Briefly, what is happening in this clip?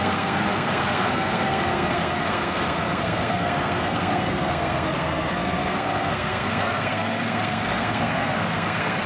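Large tractor engine running steadily under load while driving an FAE CH-45 strip-tillage implement that churns through the soil. Its pitch wavers a little, with a thin, steady high whine running through it.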